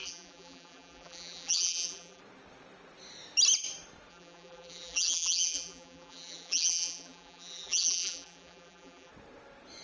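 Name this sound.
lorikeet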